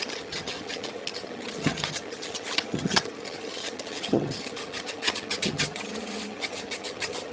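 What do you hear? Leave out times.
Small scissors snipping through a printed sticker sheet.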